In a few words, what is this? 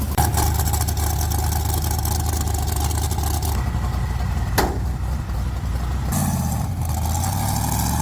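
truck engine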